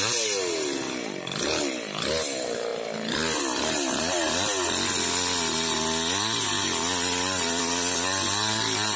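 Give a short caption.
Small chainsaw cutting through a pulai log, its engine pitch repeatedly dipping and rising as the chain bites into the wood and frees again.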